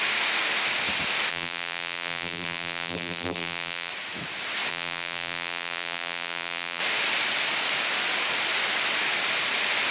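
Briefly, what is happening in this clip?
Heavy rain pouring steadily through tree foliage in strong wind, a loud, even hiss.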